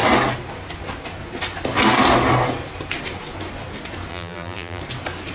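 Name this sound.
noodle slurping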